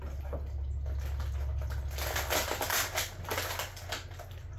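Action-figure packaging of cardboard and plastic being handled and pulled apart: a run of crackles and clicks, densest and loudest about two to four seconds in, over a low hum that fades about halfway through.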